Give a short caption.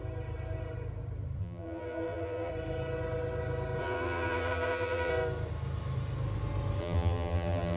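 Diesel locomotive air horn sounding the grade-crossing pattern as the train approaches.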